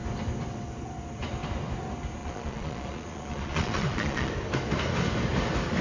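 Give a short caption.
Sunrise Izumo 285-series electric sleeper train approaching and passing close by, its wheels clattering over rail joints.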